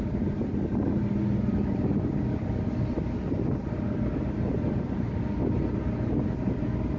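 Steady low rumble and hum of a car ferry's engines underway, with wind gusting on the microphone.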